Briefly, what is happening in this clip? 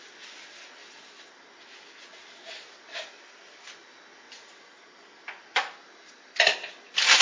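Plastic bag of cauliflower florets crinkling while florets are taken out and dropped into a measuring cup.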